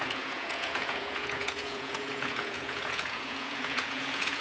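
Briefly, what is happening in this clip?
00 gauge model train running past close up: a steady electric-motor hum and whine with the wheels clicking over the rail joints.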